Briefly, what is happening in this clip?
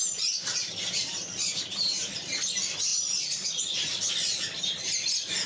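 Constant chatter of many small caged birds chirping together.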